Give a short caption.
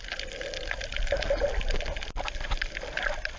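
Underwater sound picked up by a GoPro in its waterproof housing.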